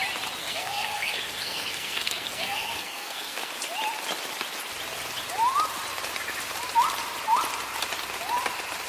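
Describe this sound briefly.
Outdoor nature ambience of animal calls.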